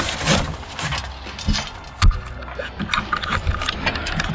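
Cardboard packaging being pulled off a solar panel and handled: scattered rustles, scrapes and knocks, the loudest knock about two seconds in.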